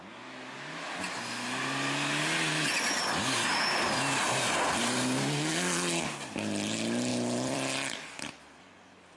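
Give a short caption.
Rally car engines at hard throttle on a snowy gravel stage, pitch climbing and dropping with gear changes.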